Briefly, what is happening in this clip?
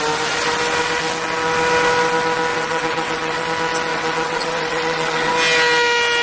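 Benchtop thickness planer starting up.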